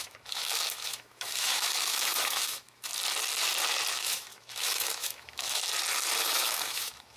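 Crunchy lava rock slime with a clear base squeezed and kneaded by hand, the lava rock pieces crackling and crunching inside it. The crunching comes in about six squeezes, each about a second long, with short pauses between.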